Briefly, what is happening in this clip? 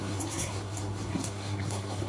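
Wooden rolling pin rolling out soft maida dough on a marble board, with scattered knocks of the pin and the jingling of glass bangles on the working wrist, over a steady low hum.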